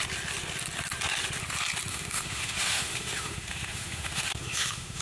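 Dry maize stalks and husks crackling and rustling in short bursts as ears of corn are snapped off by hand, over a steady low hum.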